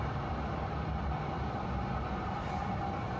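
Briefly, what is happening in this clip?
Kone MiniSpace service lift car travelling, heard from inside the cab: a steady low rumble with a constant hum of several steady tones.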